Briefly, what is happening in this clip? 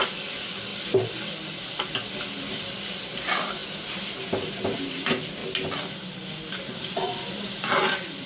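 Chopped vegetables sizzling in a nonstick frying pan as they are stirred.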